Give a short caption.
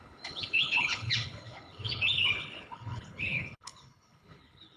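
Birds chirping and calling. A run of short, falling whistled notes gives way to quicker, busier chirps.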